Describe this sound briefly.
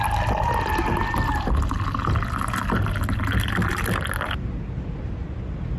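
Black coffee poured into a glass mug.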